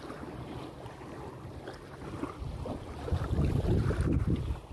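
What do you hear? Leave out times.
Wind buffeting the microphone over small waves lapping in shallow water at the shoreline.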